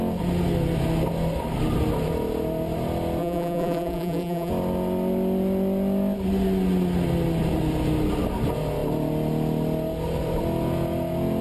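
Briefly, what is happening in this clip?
Opel Kadett C race car's engine heard from inside the cabin, pulling hard under full load.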